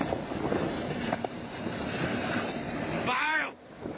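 Skateboard wheels rolling fast downhill on asphalt, with wind noise: a loud, steady rough rumble. Near the end comes a short pitched cry that wavers up and down, and then the noise drops away suddenly.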